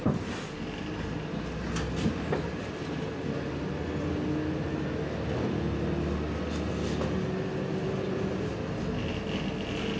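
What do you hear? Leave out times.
Inside a moving MAZ 105.065 articulated city bus: the engine running steadily under road noise.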